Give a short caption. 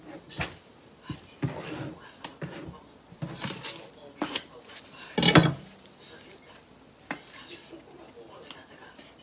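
Kitchen knife slicing raw pork on a cutting board: a run of irregular light knocks as the blade meets the board.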